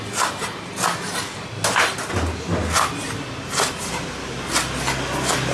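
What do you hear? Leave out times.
Large kitchen knife slicing lemongrass stalks on a wooden cutting board.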